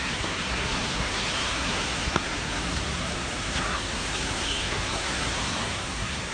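Steady wash of wind and distant sea surf at a beach, with a faint short chirp about four seconds in.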